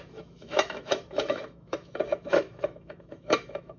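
Metal cake-pop baking plate clicking and clacking against the housing of a Babycakes cake pop maker as it is pressed and turned by hand, still searching for the notch that seats it. About a dozen irregular sharp clicks.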